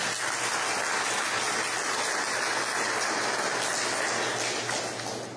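Applause from a church congregation: many people clapping steadily, dying away at the end.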